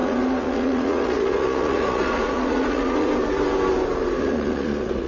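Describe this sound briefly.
Porsche 911SC's air-cooled 3.0-litre flat-six at racing speed, heard from inside the cabin: the engine note climbs steadily under acceleration and falls off sharply a few times as the car slows for corners, over steady road and wind noise.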